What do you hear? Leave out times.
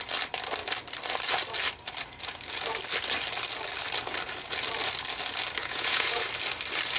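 Clear plastic bag crinkling and crackling continuously as it is handled and packed with fabric flowers and lace.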